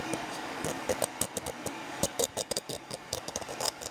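A fingernail scraping across the layer lines of an unsmoothed 3D-printed PLA part: an irregular run of quick clicks and scratches over a steady hiss.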